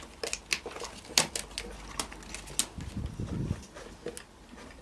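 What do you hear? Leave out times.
Scattered clicks, ticks and rustles of a BMW M52TU engine wiring harness and its plastic connectors being handled and pulled loose by hand.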